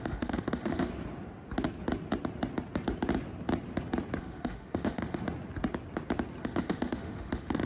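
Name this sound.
fireworks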